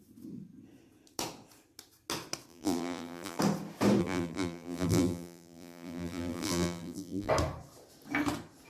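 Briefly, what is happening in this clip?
Hands and a wooden rolling pin working stuffed dough on a marble rolling board.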